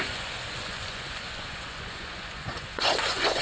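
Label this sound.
sizzling sauce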